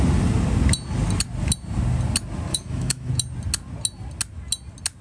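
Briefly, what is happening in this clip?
A Zippo lighter's lid flicked open and snapped shut over and over.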